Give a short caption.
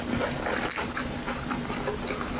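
Crisp deep-fried spring roll being bitten and chewed, its fried wrapper crunching in many short, irregular crunches.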